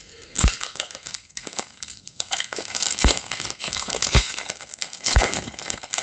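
Skybox Metal Universe trading cards being handled and flipped through: crinkling and rustling, with a sharp click about half a second in and several more later on.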